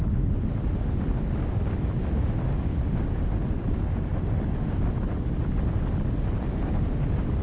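Wind buffeting the microphone of a camera mounted on the hood of a moving car: a steady, loud low rumble.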